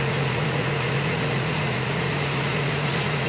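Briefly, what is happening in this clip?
A machine running steadily at constant speed, with an even low hum and a fainter higher steady tone.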